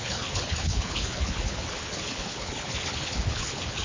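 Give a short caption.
Steady rain falling, an even hiss.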